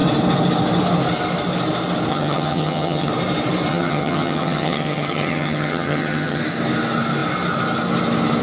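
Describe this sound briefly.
Band saw running with its blade cutting steadily through a chunk of burl fed against the fence; the blade is a used one, freshly resharpened.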